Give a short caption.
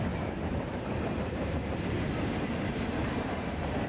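Freight train rolling steadily past close by, its cars' wheels running continuously over the rails.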